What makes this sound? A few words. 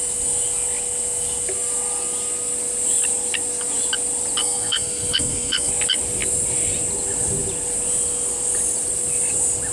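lapwing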